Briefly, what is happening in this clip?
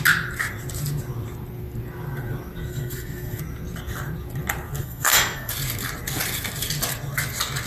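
Small laptop parts and packaging being handled by hand: scattered light clicks and rustles.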